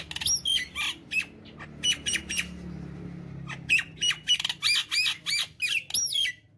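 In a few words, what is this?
myna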